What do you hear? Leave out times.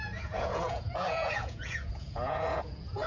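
A flock of domestic geese honking, many calls overlapping.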